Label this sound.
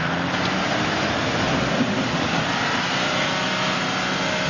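SUV engine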